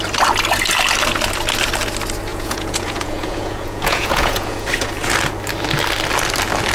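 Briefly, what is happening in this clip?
Plastic fish shipping bag crinkling as it is handled and emptied into a plastic bucket of water, with water pouring and sloshing in irregular bursts.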